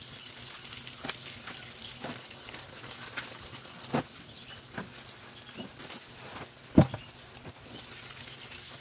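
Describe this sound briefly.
Water running from a tap into a concrete laundry sink while clothes are handled in it, with a few scattered knocks.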